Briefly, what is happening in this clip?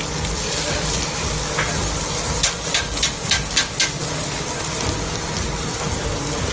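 Beef steaks sizzling and crackling steadily on a hot grill.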